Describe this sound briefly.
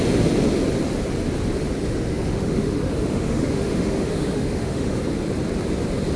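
Surf breaking and washing up a sandy beach, overlaid by wind rumbling on the microphone.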